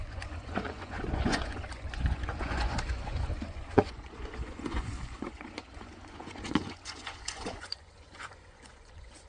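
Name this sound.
water pump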